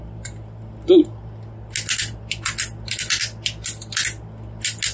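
Plastic joints of a Mastermind Creations Proditor Nimbus transforming figure clicking as the parts are forced, a run of sharp clicks in quick clusters from about two seconds in. It sounds crunchy, as if the plastic were about to break.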